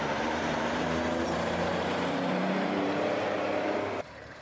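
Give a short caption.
Diesel engines of big-rig semi tractors driving past one after another.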